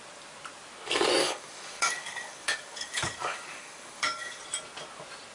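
Metal spoon clinking and scraping against a porcelain soup bowl while the last of the borscht is scooped up: several sharp clinks at uneven intervals. There is a short scuffing noise about a second in.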